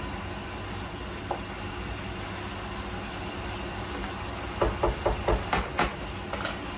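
Steady hum of a kitchen range hood fan. About four and a half seconds in, a quick run of six or seven knocks as a wooden spoon is tapped against the rim of a steel pot, the loudest near the end of the run.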